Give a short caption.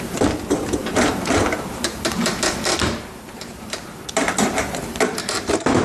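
A run of sharp clicks and light metallic rattles from screws and sheet-metal panels being worked loose on a dishwasher.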